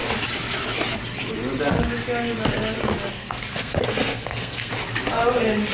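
Indistinct voices talking in the background, with several sharp clicks and taps from objects being handled, spread through the middle of the stretch.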